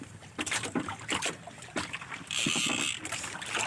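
Water splashing and sloshing against the hull and outrigger of a small boat, with scattered clicks and knocks and a short rush of splashing about two and a half seconds in.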